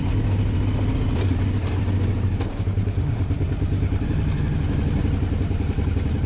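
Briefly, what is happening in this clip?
990 motorcycle's engine running steadily while riding, a constant low drone with little change in pitch.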